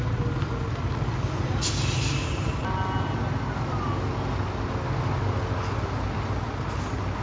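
Diesel engines of large passenger coaches running at low speed, a steady low rumble. About one and a half seconds in there is a short hiss of air brakes.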